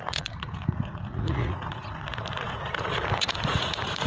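Glass marbles rolling down a dirt track: a gritty rolling noise with scattered light clicks and crackles.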